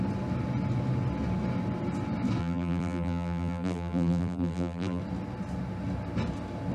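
Sleeper train rolling over the rails with a low rumble, its wheels clacking over points and rail joints every second or so. A steady hiss suddenly sets in near the end.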